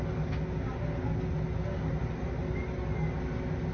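Steady low machine hum carrying one constant tone, unchanging throughout.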